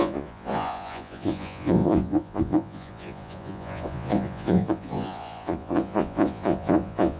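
PVC drain pipe creaking in a rubber Uniseal as it is wiggled back and forth to seat it through the tank wall. A run of short creaks that come faster toward the end, about three a second.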